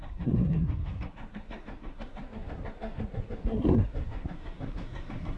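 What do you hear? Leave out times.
LMS Princess Coronation Class Pacific 46233 Duchess of Sutherland, a four-cylinder steam locomotive, working its train past with rapid exhaust beats and wheel noise.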